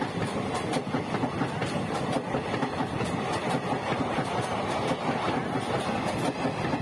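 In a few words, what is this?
passing train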